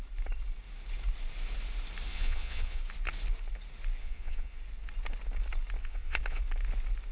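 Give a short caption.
Downhill mountain bike running fast down a rocky dirt trail: tyres rolling over loose dirt and stones, with frequent sharp rattles and knocks from the bike over bumps. Heavy wind rumble on the microphone underlies it all.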